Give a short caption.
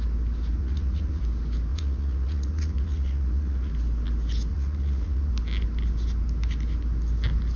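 Small plastic clicks and light rustles as fingers handle and press the housing of a Sena SMH5 Bluetooth headset.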